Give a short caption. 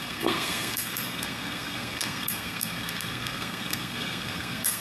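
Lock pick and tension wrench working the pin tumblers of a brass Commando 'US' military padlock: irregular small metal clicks and ticks, a few of them sharper.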